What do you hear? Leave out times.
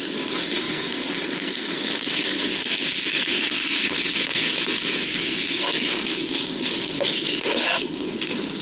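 Breakfast hash of meat and vegetables frying in a skillet on a camp stove, a steady sizzle with a metal spatula scraping and stirring.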